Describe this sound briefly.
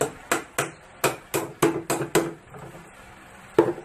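Claw hammer driving a nail into a plywood cabinet box.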